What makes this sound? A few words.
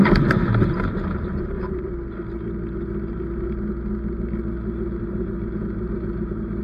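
car engine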